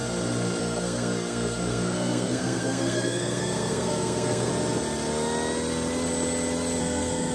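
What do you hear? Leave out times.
Nespresso Vertuo coffee machine brewing an espresso.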